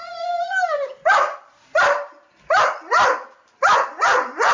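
German shepherd giving a long wavering whine-like cry, then barking about seven times in quick, uneven succession, excited at the prospect of a car ride.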